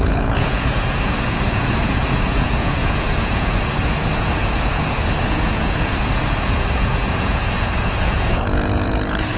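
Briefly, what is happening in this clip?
Dirt bike engine running at speed under heavy wind noise on a helmet camera, its note dipping briefly a few times as at gear changes.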